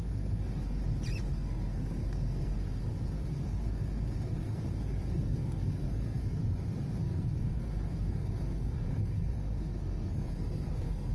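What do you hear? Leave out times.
Steady low rumble of a car driving, heard from inside the cabin: road and engine noise.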